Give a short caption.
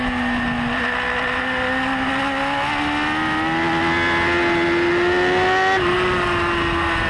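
BMW S1000RR's inline-four engine running at high revs on track.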